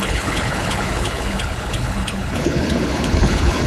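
Low rumble of a car with a steady ticking, about three ticks a second; the rumble grows louder in the last second or so.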